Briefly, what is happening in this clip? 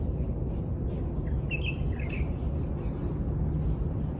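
Steady low outdoor background rumble with a few short, faint bird chirps.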